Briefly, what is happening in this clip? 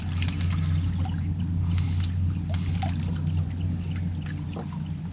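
Water trickling and lapping against a small boat's hull over a low steady hum.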